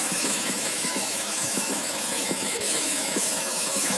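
Brazing torch flame hissing steadily while a copper refrigerant line joint is brazed.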